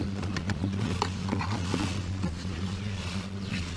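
Plastic dash trim clicking, snapping and creaking as it is worked loose by hand, over a steady low hum.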